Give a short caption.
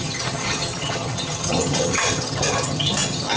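Kitchen clatter.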